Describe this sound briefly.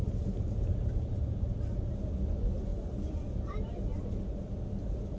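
Steady low rumble of a Yutong Nova coach cruising at highway speed, engine and road noise heard from inside the cabin, with a few faint ticks.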